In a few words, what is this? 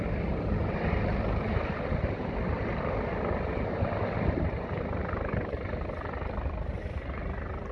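helicopter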